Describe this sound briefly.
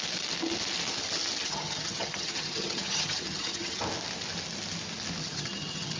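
Butter sizzling under slices of garlic bread toasting on a non-stick pan, the sizzle slowly dying down. Now and then a metal spatula scrapes and taps against the pan as the slices are turned and moved.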